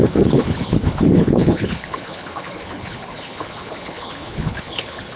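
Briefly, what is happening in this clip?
Kayak under way on open water.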